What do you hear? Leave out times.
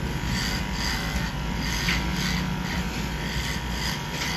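Electric hair clippers running steadily, shaving the fur on a dog's belly.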